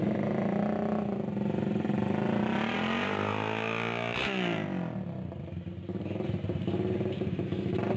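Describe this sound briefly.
Small single-cylinder underbone motorcycle engine idling steadily with an even beat.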